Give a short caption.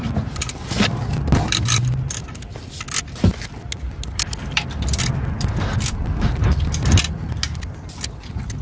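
Irregular metallic clicks and clinks from a long socket extension turned by hand, running in the oil pan bolts.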